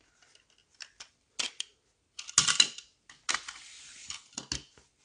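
Gloved hands handling small diecast toy car wheels and parts: scattered light clicks and scratchy rubbing, loudest about two and a half seconds in, with a second or so of steady rubbing after that.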